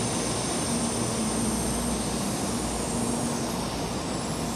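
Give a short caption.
N700 series shinkansen (7000-subseries set) pulling into the platform and slowing to a stop.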